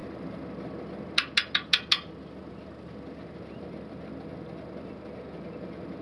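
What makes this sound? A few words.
spray nozzle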